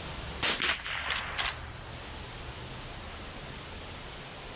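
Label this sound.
rifle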